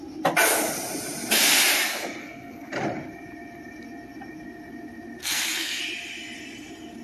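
Pneumatic sliding doors of a Meitetsu commuter train opening: a click, then two loud bursts of compressed-air hiss from the door engines and a knock as the doors reach their stops. About five seconds in, another air hiss follows over the train's steady low hum.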